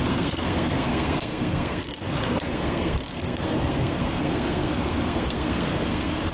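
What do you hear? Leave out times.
Socket wrench working the connecting rod cap bolts of a Cummins QST30 diesel, loosening a cap to read the bearing clearance: short bursts of metal clinking and clicking, with a couple of dull knocks later on, over a steady background hum.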